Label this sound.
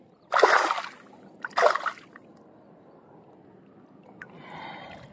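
fish splashing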